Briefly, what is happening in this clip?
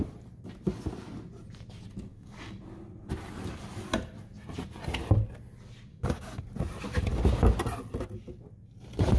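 Cardboard box and packaging being handled in irregular bursts of rustling and scraping.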